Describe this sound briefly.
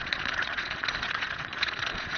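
Steady rushing wind and rain noise on a motorcycle-mounted action camera riding at speed through a heavy downpour, with a fine crackle of raindrops hitting the camera.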